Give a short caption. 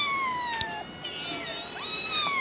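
Cat meowing.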